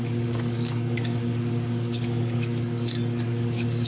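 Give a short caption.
Scattered light metallic clicks and scrapes from a metal sand-casting flask being handled and emptied of casting sand over a plastic tub, over a steady low hum.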